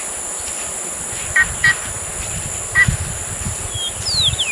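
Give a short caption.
Wetland birds calling: many short, repeated calls and quick downward-sliding whistles scattered throughout, over a steady high-pitched insect drone, with low rumbling at times.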